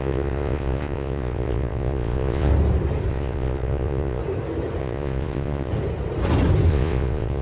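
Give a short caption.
A small park ride train running along, a steady low rumble with rattling from its open passenger car.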